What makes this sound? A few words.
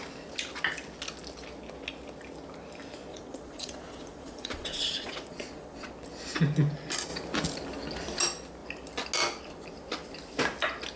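cutlery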